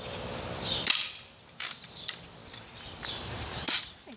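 BB gun firing twice at a plastic bottle, about three seconds apart, each shot a sharp crack; the first is the louder.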